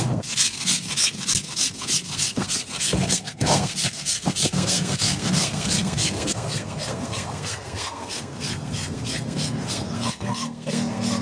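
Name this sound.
scrubbing brush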